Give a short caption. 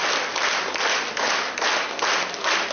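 Theatre audience applauding.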